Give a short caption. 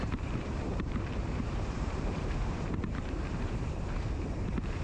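Wind buffeting the microphone of a mountain bike descending a dirt singletrack, over the rolling of the tyres on the trail and frequent small rattles and knocks from the bike.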